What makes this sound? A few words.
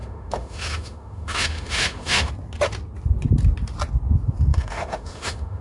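trowel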